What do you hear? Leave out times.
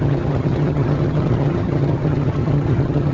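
Loud, steady noise with a low hum underneath, unchanging throughout, with no distinct events.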